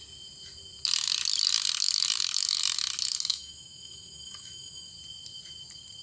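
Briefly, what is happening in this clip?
Steady chirring of crickets, with scattered light clicks and taps from the plastic side plate and brake dial of a baitcasting reel being taken apart.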